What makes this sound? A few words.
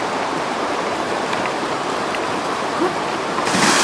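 splash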